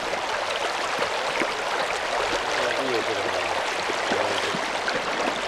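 Clear, shallow river running over a stony bed: a steady rush of water.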